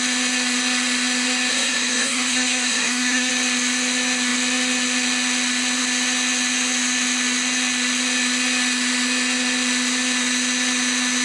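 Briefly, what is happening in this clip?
Dremel rotary tool running at about 15,000 RPM with a 1/8" 60° V-bit, thread milling mild steel: a steady high whine over a hiss.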